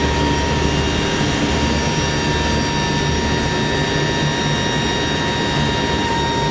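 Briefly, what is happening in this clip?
Steady drone of a US Air Force hurricane hunter aircraft's engines in flight, an even noise with several constant whining tones.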